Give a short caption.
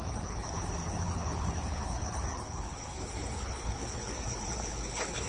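Crickets chirring steadily in a summer evening chorus, over a low rumble.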